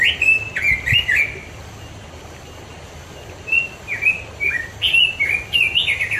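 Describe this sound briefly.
Red-billed leiothrix (Pekin robin) singing.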